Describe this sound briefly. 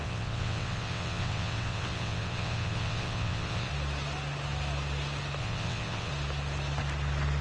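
Motorboat engine running steadily at cruising speed, a constant low drone, under the rushing wash of water along the hull.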